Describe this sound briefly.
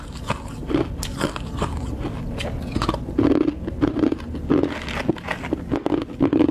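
Crushed frozen ice being bitten and chewed close to a clip-on microphone: a steady run of crisp crunches with no pause.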